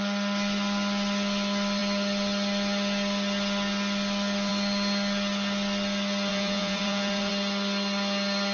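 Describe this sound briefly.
RC airplane's electric motor running at a steady speed under throttle, a loud even whine drawing about 5 amps through the redundancy power circuit under load test.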